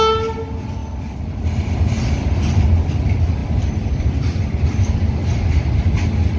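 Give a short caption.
WAG-9 electric locomotive and its freight wagons rolling past on the rails, the rumble building as it nears, with a thin whine as the locomotive approaches.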